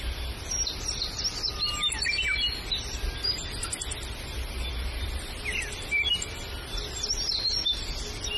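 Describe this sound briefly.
Small birds chirping, with short calls scattered throughout, several falling in pitch, over a low steady rumble.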